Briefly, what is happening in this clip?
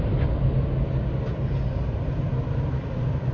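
A steady, low engine drone that runs on unchanged, with a few faint ticks over it.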